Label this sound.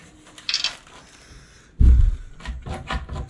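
scroll saw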